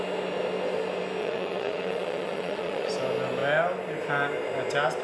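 Electric-driven hydraulic pump of a 1/14-scale metal RC hydraulic excavator running with a steady whine, powering the fork attachment's rotator as it turns slowly.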